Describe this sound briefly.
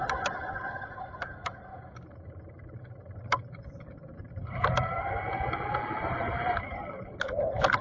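Riding an e-bike in street traffic.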